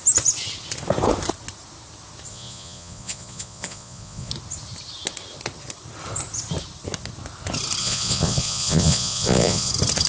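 Small kindling fire of dry twigs crackling and popping with irregular sharp snaps. Near the end come heavier crunching steps in snow.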